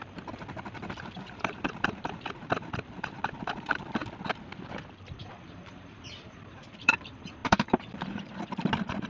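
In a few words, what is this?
angle grinder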